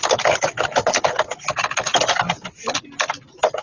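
Rapid typing on a computer keyboard: a dense run of key clicks with a short lull about three seconds in, picked up by an unmuted microphone on the video call.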